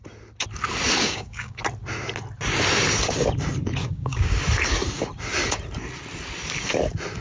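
Close-up sounds of someone biting and chewing a large piece of glazed barbecued meat: wet mouth noises and breaths, with a few sharp clicks and smacks.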